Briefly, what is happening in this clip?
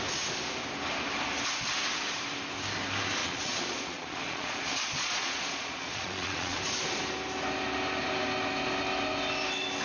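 Pneumatic wire mesh welding machine working through its cycle.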